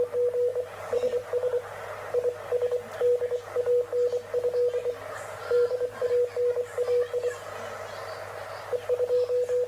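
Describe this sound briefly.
Morse code (CW) signal received on a Yaesu 2-metre transceiver.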